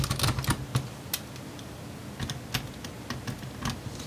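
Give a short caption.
Precision screwdriver driving small screws into a MacBook Pro logic board.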